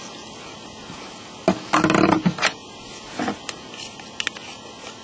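Small plastic containers being handled while Tannerite base powder is poured: a sharp click a little before two seconds in, a short rustling scrape right after, then a few light knocks and small clicks.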